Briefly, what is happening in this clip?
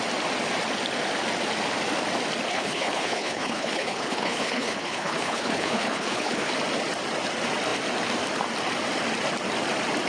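Rocky mountain creek rushing steadily over stones and riffles.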